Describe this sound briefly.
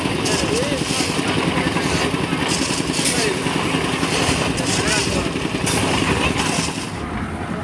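Construction-site machine engine, of the kind driving a concrete mixer and hoist, running steadily with a low drone, with people talking over it. The background changes abruptly a few times.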